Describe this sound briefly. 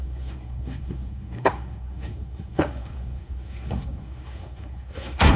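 Split firewood logs being tossed and stacked, wood knocking on wood at irregular intervals.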